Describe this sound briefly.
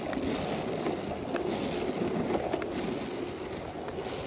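Longboard wheels rolling steadily over an asphalt path: a continuous gritty rumble with a few faint clicks.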